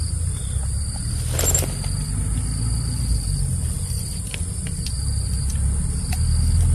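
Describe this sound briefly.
Steady high-pitched insect chirring, crickets or cicadas, over a low rumble, with a few sharp clicks.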